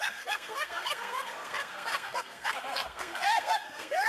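Snickering laughter: a rapid string of short notes that each rise and fall in pitch.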